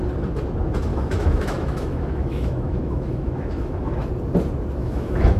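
Steady low rumble of an electric commuter train heard from inside the carriage at a station platform, with scattered light clicks and knocks. Two sharper knocks come near the end.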